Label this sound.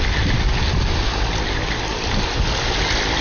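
sea waves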